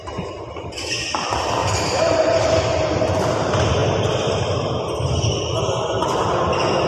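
Badminton doubles rally: players' footsteps thudding on the court and rackets striking the shuttlecock, echoing in a large sports hall. It grows louder about half a second in.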